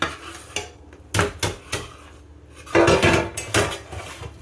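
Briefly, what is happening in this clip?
Metal spoon scraping and clinking against a stainless steel pan while stirring a thick cashew-and-sugar paste on the stove.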